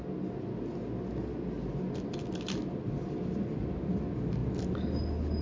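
Spanish-suited playing cards being dealt into piles on a crocheted tablecloth, giving a few soft clicks of card on card about two seconds in and again near the end, over a steady low background noise.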